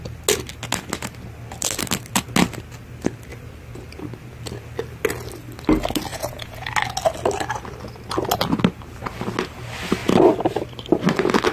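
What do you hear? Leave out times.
Tanghulu being bitten and chewed: the hard candy shell on the fruit cracks and crunches in repeated bites.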